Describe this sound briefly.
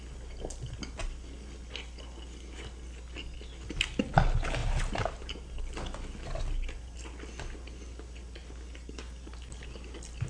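Close-miked chewing and biting of cheddar-covered french fries.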